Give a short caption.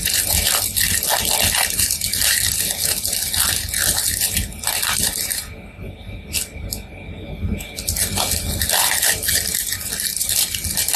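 Foil wrapper of an Oreo cookie pack being torn open and crinkled by gloved hands.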